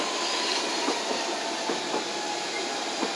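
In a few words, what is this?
underground train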